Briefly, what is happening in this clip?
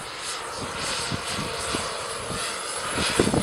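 Radio-controlled scale model helicopter in flight.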